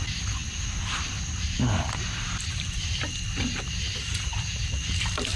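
Water splashing in a few short bursts as mud is rinsed off bare feet and legs, over a steady high chirring of night insects.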